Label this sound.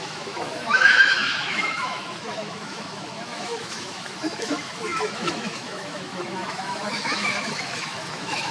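monkey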